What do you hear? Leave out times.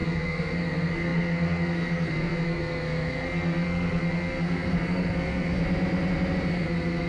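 Syma quadcopter's small electric motors and propellers whining steadily in flight, heard up close through its own onboard camera as it climbs.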